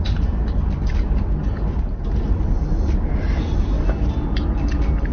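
Close-up eating sounds: a person sucking and chewing on crab pieces in sauce, with many small wet clicks and smacks scattered irregularly. A steady low hum sits underneath throughout.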